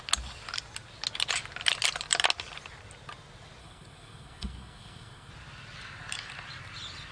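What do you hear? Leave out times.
Cooked river snail shells clicking and clattering against one another and the metal tray as they are picked out by hand.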